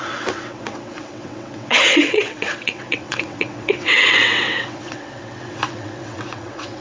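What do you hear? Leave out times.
Siamese cat purring steadily while being stroked.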